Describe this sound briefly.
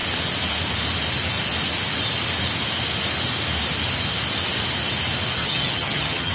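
Steady hiss of falling water in the forest.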